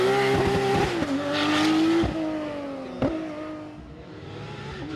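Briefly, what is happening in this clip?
Porsche 997 GT3 Cup's flat-six racing engine revving hard and falling back again and again as the car accelerates, brakes and shifts through a tight coned course, with a few sharp cracks and tyres squealing in the corners.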